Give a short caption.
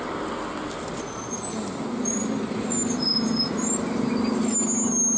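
A bus pulling in to the stop and idling.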